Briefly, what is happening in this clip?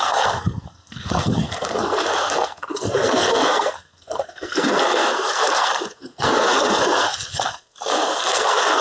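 Rushing water of a fast-flowing, swollen river, coming in uneven surges with short sudden dropouts.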